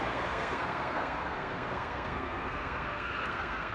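Steady vehicle traffic noise, an unbroken hiss with a faint rise in pitch near the end.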